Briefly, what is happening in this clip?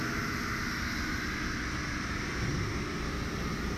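High-pressure water jet hissing steadily as it is sprayed onto a truck trailer, over a continuous low mechanical drone.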